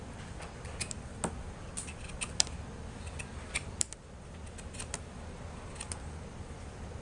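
Kitchen knife cutting and scraping the bark of an avocado branch by hand, a faint run of short, irregular scrapes and clicks.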